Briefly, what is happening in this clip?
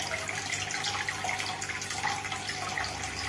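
Water trickling and bubbling steadily, a continuous babble with no swell or pause.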